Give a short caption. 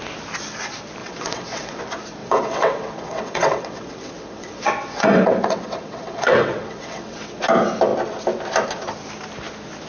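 Occasional clicks and knocks of a hand ratchet with a 21 mm socket working on a truck bumper's side mounting bolts.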